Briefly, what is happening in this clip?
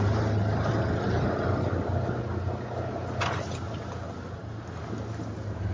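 Side-by-side UTV engine running steadily as the machine drives along a dirt trail.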